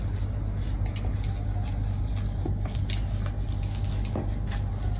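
Potato masher pressing boiled potato chunks in a bowl: faint soft squishing, with a few light knocks of the masher against the bowl, the clearest a little past four seconds in.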